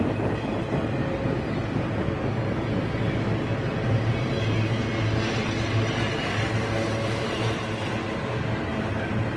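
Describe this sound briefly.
Double-stack intermodal container cars of a freight train rolling past close by: a steady rumble and clatter of steel wheels on the rails.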